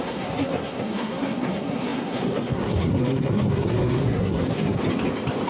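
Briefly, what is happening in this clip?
Old Hashimoto sheet-fed offset printing press running, a steady rhythmic mechanical clatter.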